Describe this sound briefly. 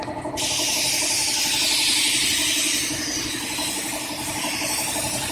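Gravity-feed air spray gun hissing as it sprays epoxy primer, the hiss stopping briefly a few times as the trigger is let go, with a steady hum underneath. The gun is putting out paint weakly and slowly, which the painter puts down to it needing cleaning.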